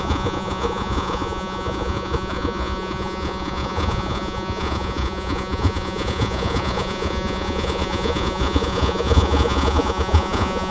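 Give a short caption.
A 2002 John Deere 6420 tractor's diesel engine runs steadily as the tractor moves slowly.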